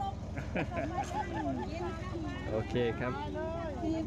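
People talking, with a man saying "okay" near the end, over a steady low rumble.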